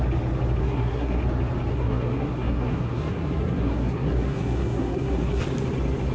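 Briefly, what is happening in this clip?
A steady low mechanical hum.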